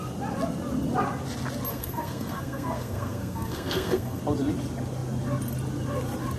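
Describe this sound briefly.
German Shepherd puppy about 12 weeks old making short, scattered high calls as she bites and tugs a rag, some of them rising in pitch. A low steady hum runs underneath.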